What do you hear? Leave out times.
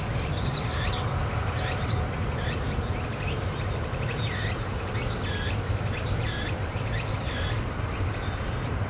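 Boeing 767-300 jet airliner on final approach, heard as a steady low rumble. Songbirds chirp in short bursts several times over it.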